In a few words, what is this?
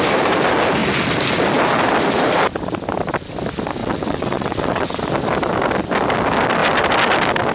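wind noise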